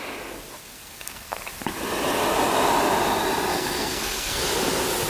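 Soft rushing noise on a clip-on microphone as a seated person slowly circles the upper body. It swells about one and a half seconds in and stays, with a couple of faint clicks just before.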